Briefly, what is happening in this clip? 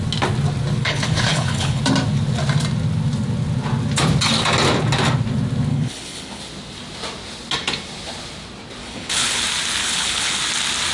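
Pork intestines (gopchang) sizzling as they cook.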